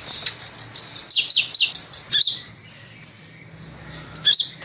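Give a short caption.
A male Kolibri Ninja (van Hasselt's sunbird) singing: high-pitched chirps and fast trills in repeated bursts with short pauses between them.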